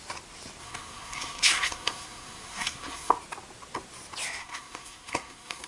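Pages of a small printed paper manual being turned by hand: two soft paper swishes a few seconds apart, with faint clicks and taps from handling the booklet.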